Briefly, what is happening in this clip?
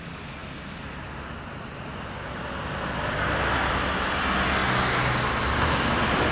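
Heavy diesel trucks pulling lowbed trailers loaded with excavators drive past, a low engine drone with tyre and road noise.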